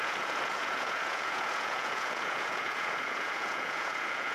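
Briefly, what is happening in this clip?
Wind rushing over a helmet-mounted action camera's microphone while riding a Suzuki SV650S motorcycle at road speed, with a steady high whine running underneath.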